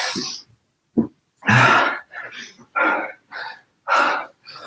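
A man breathing hard after a cardio interval, a string of irregular heavy breaths and puffing exhales as he gets his breath back.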